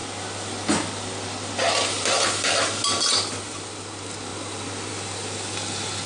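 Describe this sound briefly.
A steel spoon scraping and clinking against the inside of an aluminium pressure cooker as frying vegetables and pigeon peas are stirred, over a faint steady sizzle. The scraping comes in short bursts.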